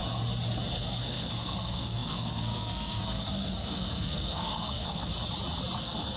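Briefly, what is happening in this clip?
Steady shrill chorus of insects at dusk, an unbroken high hiss.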